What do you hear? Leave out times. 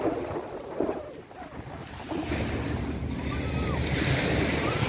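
Seaside beach ambience: wind buffeting the microphone over the wash of small surf.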